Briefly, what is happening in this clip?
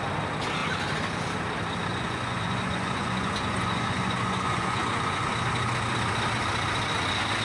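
Diesel engine of a Mack semi truck idling.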